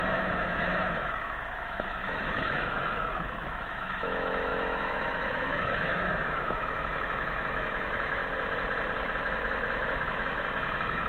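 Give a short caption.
Remote-control model truck running, heard from on board.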